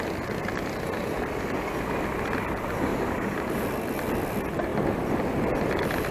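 Wind buffeting the microphone of a moving bicycle, with road rumble: a steady, loud, low rushing noise that grows a little louder about halfway through.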